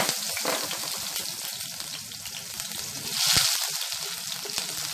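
Chopped ginger and green chillies sizzling and crackling in hot oil in a stainless-steel kadai, stirred with a metal spatula. The sizzle swells about three and a half seconds in, with a knock of the spatula against the pan.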